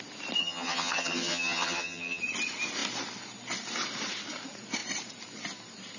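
Hoe blade chopping into and scraping loose soil in irregular strikes, the two sharpest about a second and a second in.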